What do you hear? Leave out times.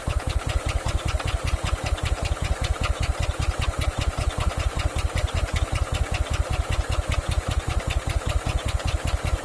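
Honda GX160 single-cylinder four-stroke petrol engine running at a steady, even speed while driving an HTP sprayer pump, heard as a rapid, regular pulsing beat.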